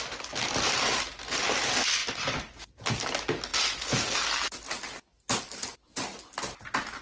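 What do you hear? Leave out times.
Plastic bags and wrappers crinkling and rustling as things are packed into a suitcase, with many short clicks and knocks.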